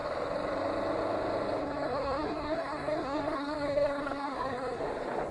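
Heavy demolition machinery's engine running steadily at a constant pitch.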